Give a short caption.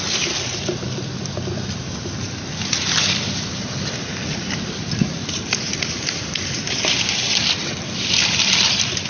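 Rustling and crinkling as a wire-mesh dome trap is handled and set in the leaves and sand, with scattered sharp clicks of the wire and sticks.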